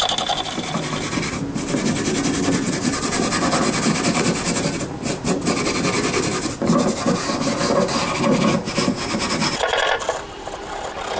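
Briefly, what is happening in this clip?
Scraping and rubbing on a wooden hand-saw handle as old crusted finish is cleaned off.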